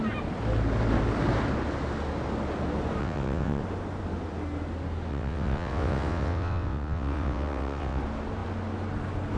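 Wind on the microphone and sea water washing around a small motorboat, over a low steady hum that shifts in level a few times.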